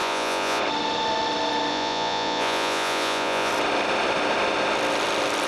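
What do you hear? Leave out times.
Metal lathe running: a steady mechanical hiss with a few held tones from the motor and drive.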